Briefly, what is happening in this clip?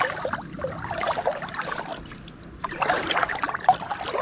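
River water splashing and trickling, with small irregular splashes coming one after another.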